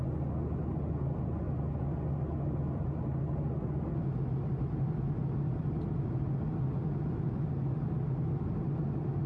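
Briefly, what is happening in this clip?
Steady drone of jet engines and airflow heard inside the cabin of a Boeing 737-900 in flight, with a low hum under it. Its tone shifts abruptly a few times.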